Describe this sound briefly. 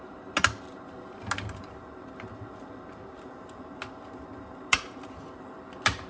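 Small plastic wire connectors being pushed back onto a Technics RS-BX707 cassette deck's circuit board: about a dozen sharp, irregular clicks and light knocks over a faint steady hum.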